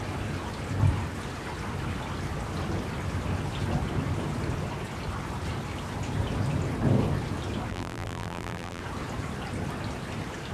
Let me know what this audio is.
Soundscapes > Nature
Thunder + Rain - Courtyard
There was a thunder storm with heavy rains. I recorded the best part in the courtyard. The storm is distant and the gutters full of flowing water. * No background noise. * No reverb nor echo. * Clean sound, close range. Recorded with Iphone or Thomann micro t.bone SC 420.
ambience, ambient, blast, bolt, detonation, downpour, field-recording, flash, gutter, heat, hot, lightning, nature, outburst, rain, raining, rolling-thunder, rumble, rumbling, shower, storm, summer, thunder, thunderbolt, thunder-storm, thunderstorm, water, weather